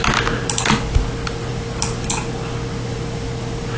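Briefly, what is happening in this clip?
Scattered clicks of computer keyboard keystrokes.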